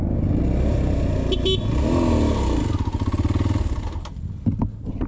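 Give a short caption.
Dual-sport motorcycle engine running as the bike rides a rough dirt trail.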